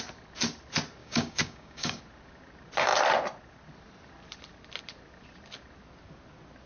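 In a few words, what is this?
poker chips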